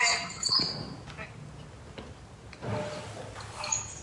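A woman's voice trailing off at the start, then a near-silent pause with faint room tone. A faint, brief murmur of voice comes about three seconds in, and a small click just before the end.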